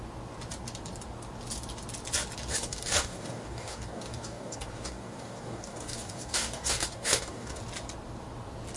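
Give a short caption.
Trading cards and foil pack wrappers handled on a table.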